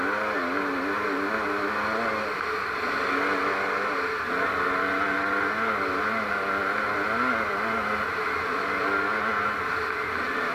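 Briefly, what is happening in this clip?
Off-road vehicle engine running under load on a rough dirt track, its revs wavering up and down continuously.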